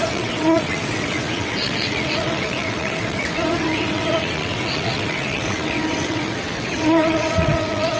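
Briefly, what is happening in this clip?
A flying insect buzzing close to the microphone.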